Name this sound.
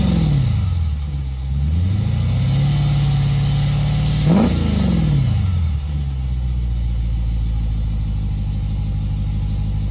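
car exhaust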